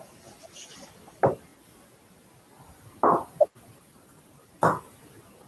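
Three short, clipped sounds, about a second and a half apart, over a nearly dead video-call audio line whose microphone is cutting in and out.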